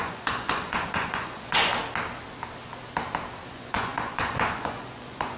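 Chalk writing on a chalkboard: irregular sharp taps as the chalk strikes the board, with a short scratchy stroke about two seconds in.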